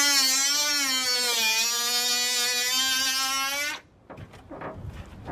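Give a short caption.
High-speed cut-off wheel whining as it cuts through the rusted steel lower quarter panel of a Chevy Camaro.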